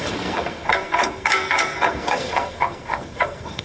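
Half-inch steel bolt and hex nut being spun on by hand against the steel blade bracket, a run of light metallic clicks about four or five a second, busiest about a second in and thinning out near the end.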